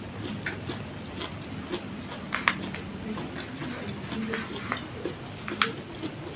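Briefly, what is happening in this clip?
Eating nasi padang by hand: irregular small wet clicks and smacks of chewing, with light clicks and rustles of fingers working rice on the paper wrapper.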